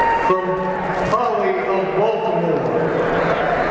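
A man announcing names over an arena public-address system, his voice echoing through the hall.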